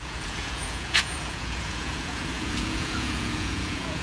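Street traffic: a steady low rumble of road vehicles, with a passing engine's hum from about halfway through and a brief hiss about a second in.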